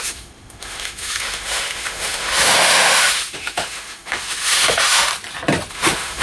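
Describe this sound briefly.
Paper and cardboard packaging crinkling and rustling as boxes are handled.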